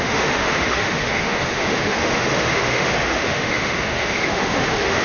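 Steady rush of waterfalls pouring down the sides of an artificial rock volcano.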